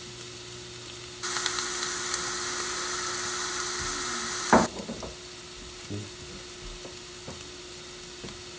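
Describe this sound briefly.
Sliced carrots sizzling quietly in a frying pan on the stove, under a steady low hum.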